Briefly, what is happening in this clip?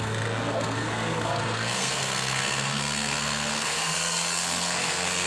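Minneapolis-Moline U tractor's four-cylinder engine running under full load while pulling a sled.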